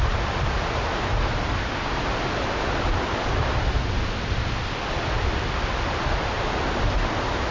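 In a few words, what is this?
weir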